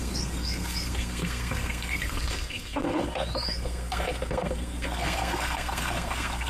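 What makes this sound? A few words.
water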